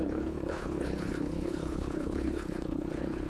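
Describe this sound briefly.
Kawasaki KLX250S single-cylinder four-stroke engine working up a rocky climb.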